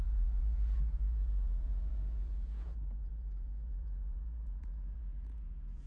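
BMW M8 Competition's twin-turbo 4.4-litre V8 idling, heard from inside the cabin as a deep, steady rumble that grows gradually quieter from about one and a half seconds in.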